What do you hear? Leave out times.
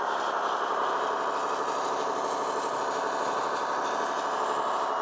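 Radio-controlled model truck running steadily with an engine-like sound.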